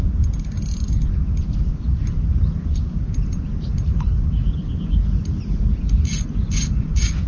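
Fishing reel clicking as it is cranked in against a hooked trout: a scatter of short, sharp ticks, with a few louder clicks near the end, over a low steady rumble.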